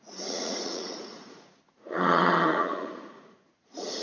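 A person breathing deeply and audibly while holding a yoga pose: three long breaths in a row, each lasting about a second and a half.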